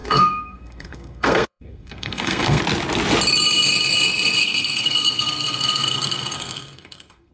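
A ringing glass clink and a knock, then Cadbury Mini Eggs poured from a bag into a glass jar. The many small, hard candy-coated eggs hitting the glass make a dense, steady rattle that lasts about five seconds and stops near the end.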